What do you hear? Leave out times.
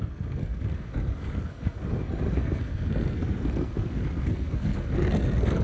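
Strong wind buffeting the microphone.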